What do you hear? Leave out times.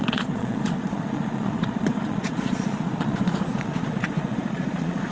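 A steady low motor drone with scattered crackles and clicks over it.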